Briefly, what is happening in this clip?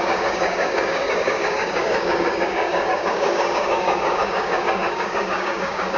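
Steady hiss of steam from the Quarry Hunslet saddle-tank locomotive BRITOMART standing at rest.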